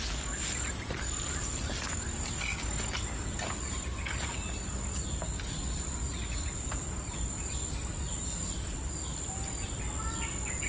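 Insects droning steadily at a high pitch, with a few faint bird chirps about two-thirds of the way through.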